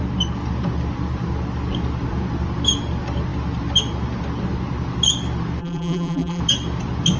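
Electric fan running with a steady hum, with about six short, high-pitched clinks scattered through as bolts are worked into a metal bracket.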